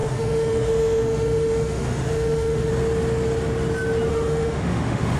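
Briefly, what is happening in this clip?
A MARC commuter train passing.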